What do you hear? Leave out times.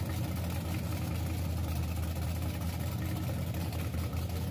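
A 1974 Chevrolet Caprice's freshly installed carbureted V8 starts right away and settles into a steady idle.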